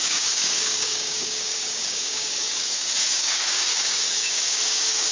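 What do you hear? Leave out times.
Steam hissing from a 15-inch-scale live steam locomotive as it creeps slowly along. The hiss swells and eases several times.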